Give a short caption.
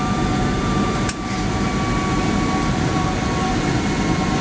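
Steady cabin roar of a Boeing 767 in flight, heard at a window seat beside its Rolls-Royce RB211 engine, with a thin engine whine that rises a little and sinks back again.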